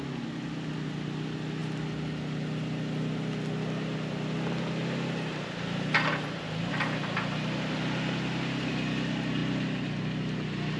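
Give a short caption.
Engines of off-road 4x4 trucks crawling slowly up a rutted dirt trail, a steady low drone.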